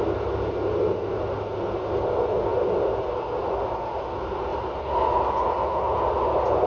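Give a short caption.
Regional train's running noise heard from inside its rear driver's cab.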